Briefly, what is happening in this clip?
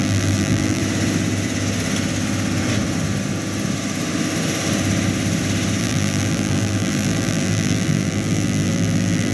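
Diesel engine of a stern fishing trawler running at low speed while it manoeuvres.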